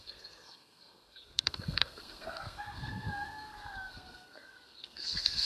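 A rooster crowing once in the second half, one long call sliding slightly down in pitch. Two sharp clicks come just before it, and a louder rustling starts near the end.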